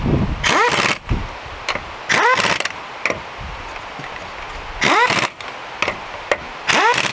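Air impact wrench running the lug nuts onto the refitted wheel: four short bursts, each with a rising whine as the tool spins up, about two seconds apart.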